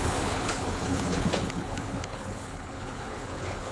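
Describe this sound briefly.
Heritage passenger carriage running on rails behind steam locomotive 3801, heard through an open carriage window: a steady rumble of wheels and running gear.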